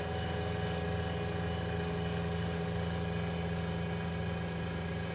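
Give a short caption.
Skid-steer loader with a cold planer (milling) attachment: its diesel engine and hydraulics run steadily.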